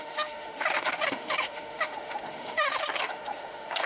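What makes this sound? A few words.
razor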